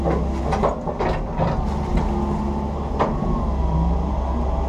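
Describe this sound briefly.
Komatsu PC160 excavator's diesel engine and hydraulics running steadily, heard from inside the cab, their whine rising and falling as the boom and ditch bucket dig and lift wet weeds and silt. A few sharp clanks.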